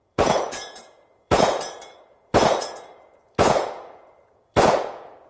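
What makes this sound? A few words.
pistol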